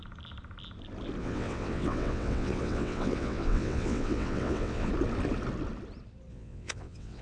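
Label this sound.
water splashing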